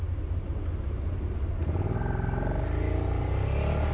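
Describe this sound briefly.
Suzuki motorcycle engine running under the rider with a steady low rumble.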